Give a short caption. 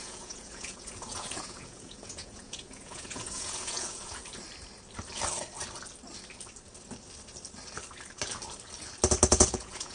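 Palm oil stew bubbling and popping as it simmers in a stainless steel pot.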